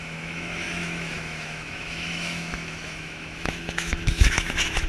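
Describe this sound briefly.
Motorboat engine running steadily at speed, with water rushing and splashing along the hull as the open boat crosses choppy water.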